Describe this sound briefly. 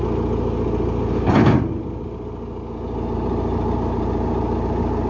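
Heavy engine idling steadily.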